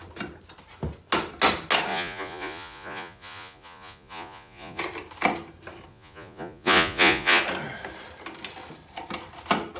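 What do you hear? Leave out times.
Hammer blows on metal in short bursts.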